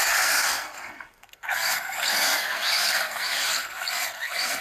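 Electric motor of a 1/7-scale 4WD RC car on a 4S battery, whining up in short rising bursts as the car is throttled again and again, over a loud rushing hiss. The sound drops out briefly about a second in.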